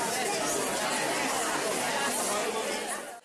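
Audience chatter: many people talking at once in small groups, a steady hum of overlapping conversation that cuts out briefly near the end.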